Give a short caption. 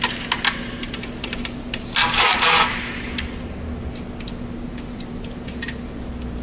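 Irregular clicks, taps and rattles from a wooden plank with small metal fittings as a dancer shifts her weight on it, over low thuds.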